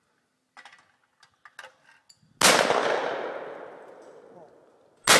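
Two shotgun shots at clay targets, about two and a half seconds apart, each followed by a long rolling echo that dies away over a couple of seconds.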